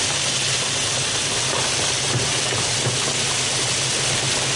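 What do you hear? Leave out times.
Grain moving through a working model grain elevator: the bucket leg lifting it and clear plastic spouts pouring it into a bin.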